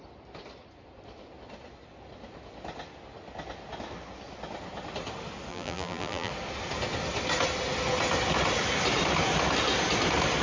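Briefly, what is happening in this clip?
A JR Shikoku 8600 series Shiokaze limited-express electric train approaching and running past, its rumble growing louder with wheels clicking over the rail joints.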